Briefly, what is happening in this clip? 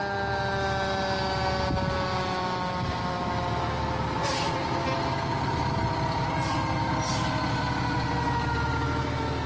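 Fire engine siren whining and slowly falling in pitch over the rumble of a heavy truck engine, with several short sharp bursts of noise spread through it.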